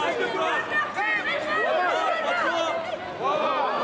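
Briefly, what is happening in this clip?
Many voices shouting and calling out over one another at a rugby sevens match, with some long drawn-out calls among them.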